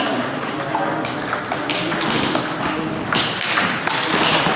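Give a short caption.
Table tennis balls clicking off paddles and tables in quick, irregular strokes, from the near rally and from several other tables at once. A murmur of voices runs underneath.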